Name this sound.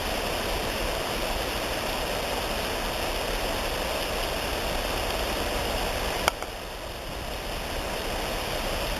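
ambient noise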